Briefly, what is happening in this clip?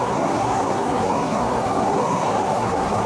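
Steady cabin noise inside a tanker aircraft in flight: an even rush of engines and airflow with a faint steady high whine.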